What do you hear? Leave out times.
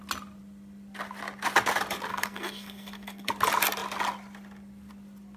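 Handling noises as a battery tea-light candle is set into a glass cup on a metal candle stand: scattered light clicks and knocks with two spells of rustling and scraping, over a steady low hum.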